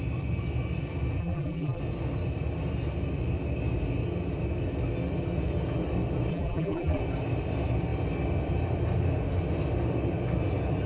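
Simulated Airbus A320 takeoff roll in a flight-simulator cockpit: a steady rumble of the engines at takeoff thrust and the wheels on the runway, with a faint high engine whine, growing slightly louder as speed builds.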